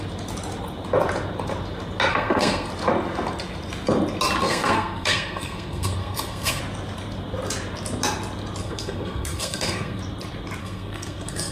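Dishes and cutlery clinking and knocking in several quick clusters through the middle of the stretch, then fewer and fainter taps.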